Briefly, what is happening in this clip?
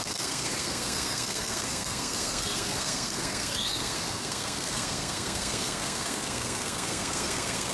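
Steady, even rush of running water.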